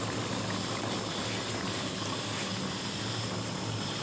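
Pakoras deep-frying in hot oil in a metal karahi: the oil sizzles and bubbles steadily, with a faint pop about a second in.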